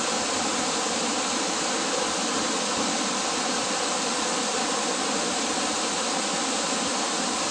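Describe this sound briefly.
Waterfall cascading down a rock face: a steady, unbroken rush of falling water.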